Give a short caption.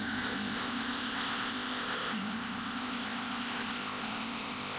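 Pro stock pulling tractor's diesel engine at full throttle under load, a loud steady note held at high revs.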